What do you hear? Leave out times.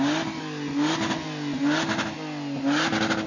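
Lexus IS300's 2JZ-GE inline-six, its muffler cut off, revving hard while the car stands parked.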